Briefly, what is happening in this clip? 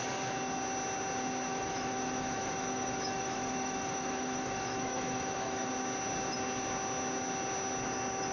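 Okuma & Howa ACT-35 CNC slant-bed lathe running an automatic cycle: a steady machine hum with several steady whines.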